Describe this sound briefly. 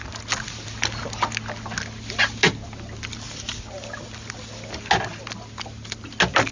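A boat's engine running at idle with a steady low hum. Several sharp knocks sound on board.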